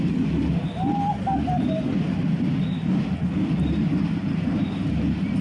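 Outdoor parade street noise: a steady low rumble with a soft low thump about once a second, and a short warbling call about a second in.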